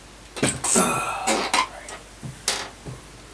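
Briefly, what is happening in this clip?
Metal parts and hand tools being handled at a bench: a few scattered light clicks and knocks.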